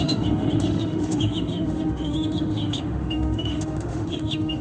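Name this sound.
duckling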